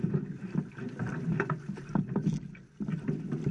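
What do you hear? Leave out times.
Water splashing and sloshing around a drift boat's oar and hull, with wind buffeting the microphone.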